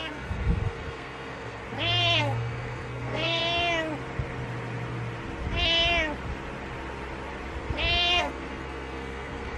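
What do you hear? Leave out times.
Domestic cat meowing again and again.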